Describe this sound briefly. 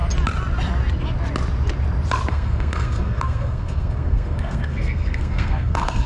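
Pickleball paddles hitting a plastic pickleball during doubles rallies: a long run of short, sharp pops scattered throughout, over a steady low rumble.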